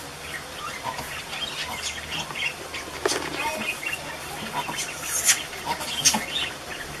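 Small birds chirping in short, scattered calls, with a few sharp clicks.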